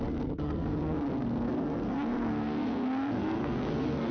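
Several performance SUV engines revving loudly, their pitch rising and falling.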